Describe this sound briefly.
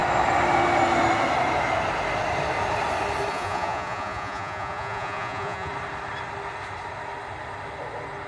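A Press class 204 diesel locomotive hauling a track tamping machine passing by.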